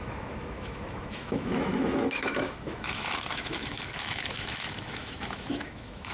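A brief clatter about one and a half seconds in, then a plastic bag of grated cheese crinkling repeatedly as it is handled and shaken out.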